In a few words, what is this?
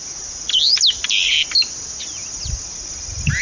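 songbird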